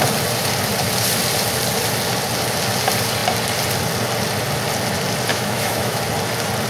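Diced onions and red pepper flakes sizzling steadily in melted butter in a skillet as a spatula stirs them around, with a few light ticks of the spatula against the pan.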